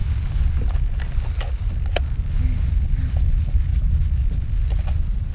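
Steady low rumble of wind on the microphone, with a few faint clicks from a camera and telephoto scope being handled on their metal mounting plate; the sharpest click comes about two seconds in.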